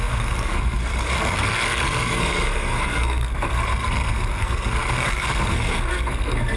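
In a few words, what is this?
car engine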